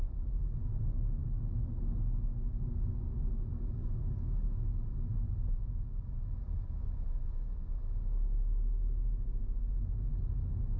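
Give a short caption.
A car driving, heard from the car itself: a steady low rumble of engine and road noise with no marked changes.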